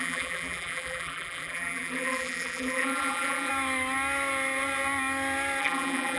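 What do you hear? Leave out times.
Turbocharged Polaris two-stroke snowmobile engine pulling a steep hill climb.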